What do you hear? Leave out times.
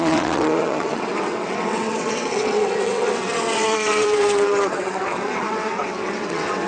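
Race car engines on a circuit, their pitch climbing and dropping again and again as the cars accelerate up through the gears and downshift into corners, with two engines overlapping at times.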